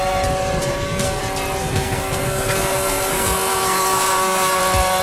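Radio-controlled scale model SA 315 Lama helicopter in flight: a steady high whine from its drive with the whir of the rotor, over a gusty rumble of wind on the microphone.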